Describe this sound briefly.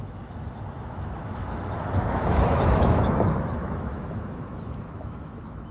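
A car passing along the street.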